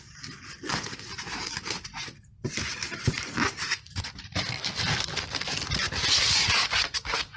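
Polystyrene foam packing being scraped and pulled out of a cardboard box: irregular rubbing, scraping and crackling with sharp clicks, loudest about six seconds in.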